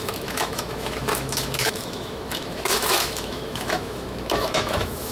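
Irregular clicks, taps and knocks of cookware and kitchen things being handled at the stove, with the loudest clatter about three seconds in.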